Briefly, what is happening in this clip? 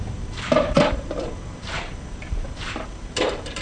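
Scattered clicks and knocks from lanterns being handled and passed between people, with brief quiet murmured voices in a room.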